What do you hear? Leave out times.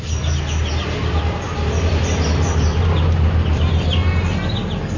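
Muscovy ducklings peeping.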